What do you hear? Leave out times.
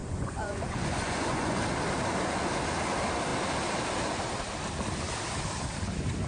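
Steady rushing of wind and sea water, with wind buffeting the microphone.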